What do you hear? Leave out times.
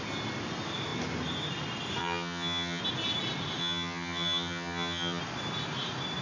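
City street traffic of cars and motorbikes running steadily.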